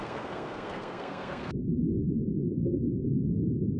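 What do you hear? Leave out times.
Shallow, fast mountain river rushing over stones.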